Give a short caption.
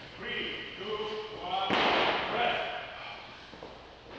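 Workout sounds in a gym: people moving with weight plates, a raised voice.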